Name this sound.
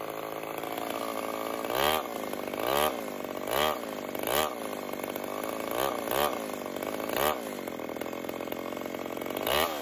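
chainsaw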